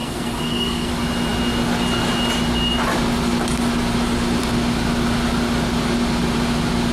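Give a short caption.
Steady mechanical hum of a Metrolink commuter train heard from inside a passenger car.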